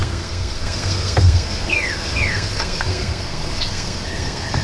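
Woodland ambience: a steady high insect drone, two short falling bird whistles about two seconds in, and scattered light knocks of wooden sticks being handled, over an uneven low rumble.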